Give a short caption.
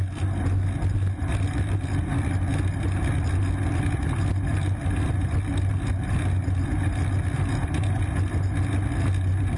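Steady, loud low rumble of a moving bicycle heard through a seat-mounted action camera: wind on the camera and road vibration through the mount.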